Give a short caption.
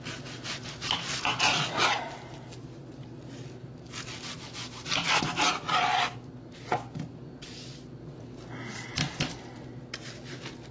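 Kitchen knife cutting through an onion on a cutting board.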